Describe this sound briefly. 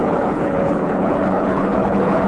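Propeller aircraft engines droning on an old film soundtrack.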